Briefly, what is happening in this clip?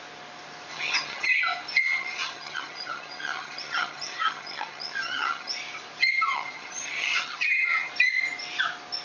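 Many short, high-pitched animal squeaks and chirps, some sliding in pitch, coming irregularly through the whole stretch over a faint steady hum.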